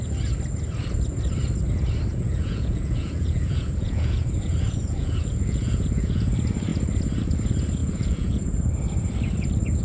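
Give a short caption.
Open-air pond-side ambience: a steady low rumble of wind on the microphone under a high, pulsing insect trill and scattered short bird chirps.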